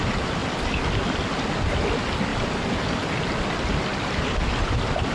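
Clear, shallow river water running over stones, a steady rushing.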